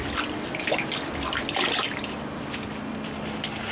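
Water splashing and dripping in a stainless steel bowl as hands swish fenugreek sprouts through it, rubbing off the last hulls. The splashes come irregularly, with one louder one a little under two seconds in, and quieten towards the end.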